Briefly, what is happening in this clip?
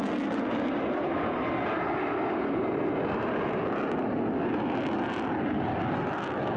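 Loud, continuous roar of an F-16 fighter jet's engine.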